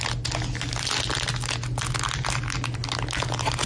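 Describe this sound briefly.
Plastic foil trading-card pack wrapper crinkling and crackling as it is handled.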